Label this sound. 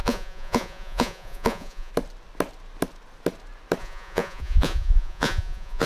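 hammer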